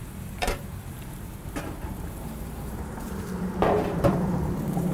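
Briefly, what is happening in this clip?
Metal tongs clicking against a metal sheet pan and grill grate as asparagus spears are laid on a hot grill, about eight sharp, separate clicks. Underneath runs a steady sizzle of food cooking on the grate.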